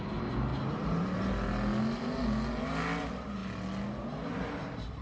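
Pickup truck engine revving hard during a burnout at the drag strip's start line, its pitch rising and falling, with a loud rushing burst about three seconds in.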